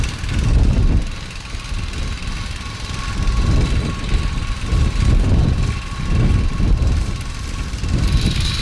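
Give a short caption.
Strong gusty wind buffeting the microphone in uneven rumbling surges, over the steady hum of a walk-behind cultivator's engine running at a distance.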